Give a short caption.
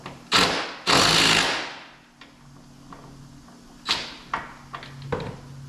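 Hand-tool work on the door hinges of a Dodge Ram 5500 crew cab while the door is being aligned.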